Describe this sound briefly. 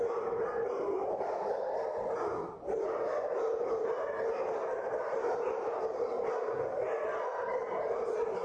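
Many dogs in shelter kennels barking at once, a loud continuous din of overlapping barks with no let-up.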